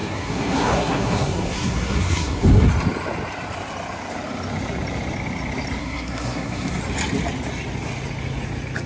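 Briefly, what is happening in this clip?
Street traffic.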